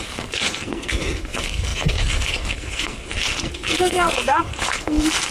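Bundle of dry firewood sticks being handled, with sharp irregular clicks and rustles of wood on wood. A short burst of high voices sounds about three and a half seconds in.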